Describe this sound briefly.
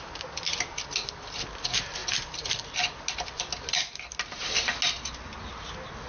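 Screwdriver clicking and scraping against a gearbox casing as the differential housing is pried free: irregular sharp metal clicks.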